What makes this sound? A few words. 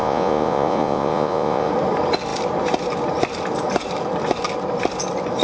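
treadle hammer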